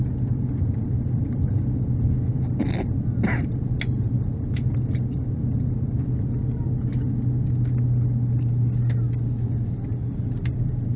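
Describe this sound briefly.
Steady low rumble of an Airbus A330-200 heard inside the cabin as it taxis after landing, its engines running at low power.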